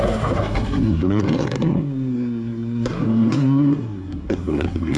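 Rally car passing at speed on a gravel stage, its engine note rising and dropping in steps through gear changes, with a few sharp cracks about three seconds in. The engine note drops off about four seconds in and gives way to a noisy rush of tyres on loose sand as the car goes by.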